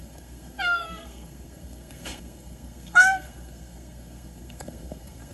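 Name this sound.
cat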